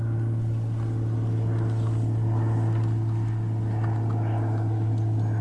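A steady low hum at one constant pitch, unchanging throughout, with a few faint small ticks.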